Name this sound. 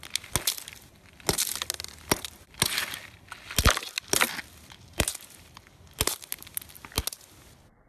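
hammer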